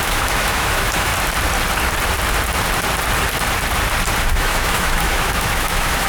Poznan, Mateckiego Str, under balcony - fluctuating storm
recording under one of the balconies. rain scourging at different strength, various splashes, dripping, gushing. intense strom